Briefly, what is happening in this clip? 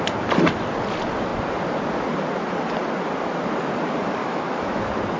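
Steady outdoor hiss of wind and water around a drifting boat.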